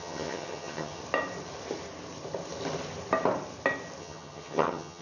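Vegetables sizzling in a metal pan as raw potato chunks are stirred in. Over the steady sizzle, the spoon knocks and scrapes against the pan about seven times, some strokes leaving a short metallic ring.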